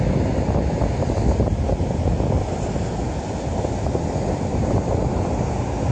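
Distant rumble of an Atlas V rocket climbing away after launch: a steady low rumble with a fine crackle and no breaks.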